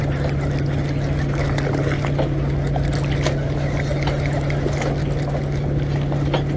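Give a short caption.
A baitcasting reel being cranked steadily to bring in a hooked fish, over water lapping and slapping against a moored boat's hull.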